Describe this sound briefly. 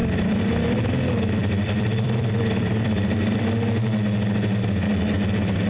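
Six brushless motors with 10-inch propellers on a hexacopter, droning loudly in flight, the pitch dipping and rising several times as the throttle changes.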